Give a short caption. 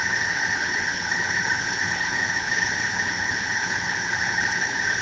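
Heavy rain falling, a steady rushing hiss with a constant high-pitched whine running through it.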